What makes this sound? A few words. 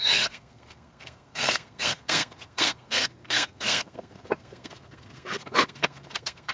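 rubbing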